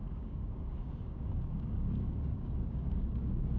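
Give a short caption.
Car driving along a road: steady rumble of tyres and engine with wind buffeting the microphone.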